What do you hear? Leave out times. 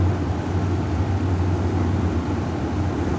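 Steady drone of road and engine noise inside a car's cabin while cruising on a motorway, a low rumble with no changes or distinct events.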